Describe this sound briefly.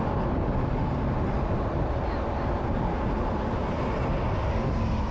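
Riding a Super73 ZX electric bike in city traffic.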